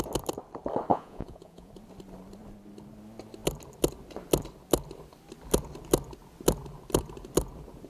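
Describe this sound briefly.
Paintball markers firing in rapid strings of sharp shots, several strings broken by short pauses.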